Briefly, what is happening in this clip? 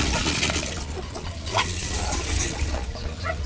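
A dog eating wet rice and fish from a plastic bowl: irregular chewing, smacking and lapping with small clicks against the bowl.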